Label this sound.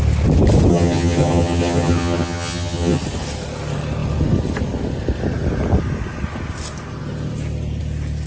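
engine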